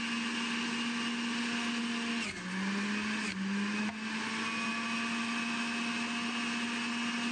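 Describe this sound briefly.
Electric centrifugal juicer's motor running steadily with a loud whine.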